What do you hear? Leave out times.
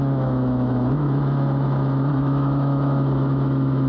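Formula 4 race car's engine heard from the cockpit on a lap.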